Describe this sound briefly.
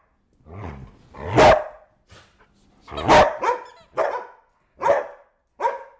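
Pet dogs barking in excited play, about nine short, loud barks at uneven intervals, demanding a squeaky toy.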